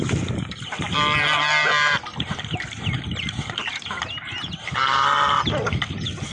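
A farm animal calls loudly twice, a drawn-out call of about a second each time, one about half a second in and one about four and a half seconds in. Between the calls a horse laps water from a metal basin, faint and wet.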